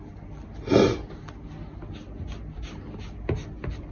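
Hands rubbing and handling paper on a journal page, with one short, louder rustle about a second in and a few light taps near the end.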